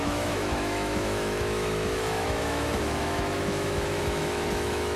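Drag car's engine accelerating hard at full throttle, heard from on board: its pitch climbs steadily and drops sharply at two upshifts, about half a second in and again about three seconds in.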